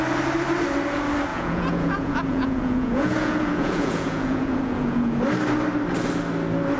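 Audi R8 V10 Plus 5.2-litre V10 with an aftermarket Quicksilver exhaust, driven hard and heard from inside the cabin in a tunnel, very loud. The engine note holds and shifts in pitch a few times, jumping up about three seconds in and again near five and a half seconds.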